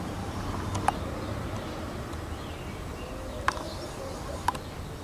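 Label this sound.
ambience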